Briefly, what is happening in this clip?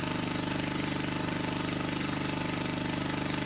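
Honda EG5500CL generator's petrol engine running steadily.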